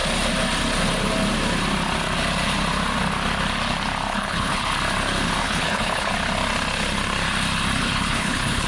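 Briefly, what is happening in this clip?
Airbus ACH145 (five-blade H145 D3) helicopter in a steady low hover: twin turboshaft engines, five-blade main rotor and Fenestron shrouded tail rotor running at a constant pitch.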